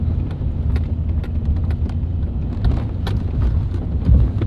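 Low engine and road rumble inside the cab of a slowly moving vehicle, with scattered light clicks and rattles.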